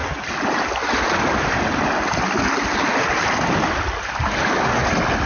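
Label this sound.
lake waves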